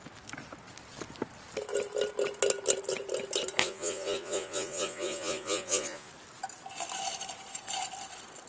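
Water poured from a leather bottle into a metal camp kettle, splashing and ringing in the kettle for about four seconds. After it stops comes quieter metal clinking as the kettle is handled.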